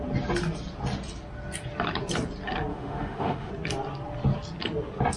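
Thick dried-chili sauce simmering in a wok, with bubbles popping in irregular sharp ticks a few times a second, as cut spring onion is dropped in. A faint steady hum sits underneath.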